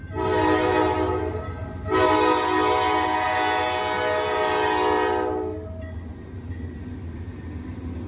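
Diesel freight locomotive sounding its multi-chime air horn at a grade crossing: a short blast, then a longer one of about four seconds, several notes sounding together as a chord. After the horn stops, the steady low rumble of the passing locomotives carries on.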